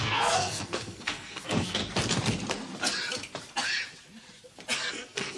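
A scuffle between men: grunting and strained cries as they grapple, with repeated thumps and knocks, loudest right at the start.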